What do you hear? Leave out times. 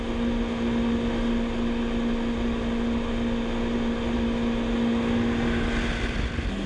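Yamaha WaveRunner jet ski engine running steadily at cruising speed under way.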